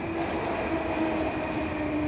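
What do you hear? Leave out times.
81-726.1 'Baltiets' metro train pulling into the station and braking to a stop.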